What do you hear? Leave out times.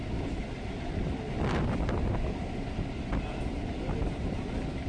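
Electric suburban local train running at speed, heard from inside the carriage at an open window: a steady rumble of wheels on track with rail clatter and wind.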